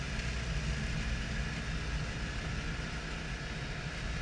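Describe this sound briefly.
Citroën Dyane 6's air-cooled flat-twin engine running steadily on the move, heard from inside the cabin, with an even hiss of road and wind noise.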